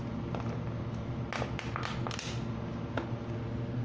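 A few light clicks and taps from a spice container being handled, in a cluster about one and a half seconds in and once more near the end, as ground black pepper is readied for the pot. A steady low hum runs underneath.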